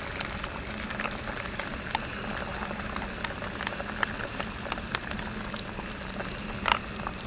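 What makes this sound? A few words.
frying eggs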